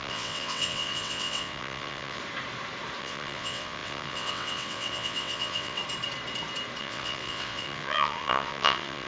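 Salmon frying in butter and oil in a skillet, crackling and spitting in two spells of rapid ticks, over a steady background hum. Near the end comes a brief, louder high sliding sound that falls and then rises.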